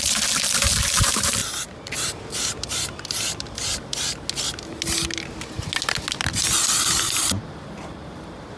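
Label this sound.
hose and spray can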